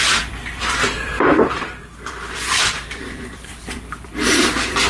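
Short hissing scrapes and a sharp knock about one and a half seconds in, from a hot cast-iron roaster with a wooden spatula in it, while a thin layer of oil is baked onto it for seasoning.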